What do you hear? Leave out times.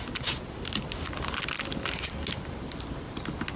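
Clear plastic around a small lock crinkling and rustling in short bursts as it is handled, with a handful of sharp small clicks from the lock and tools.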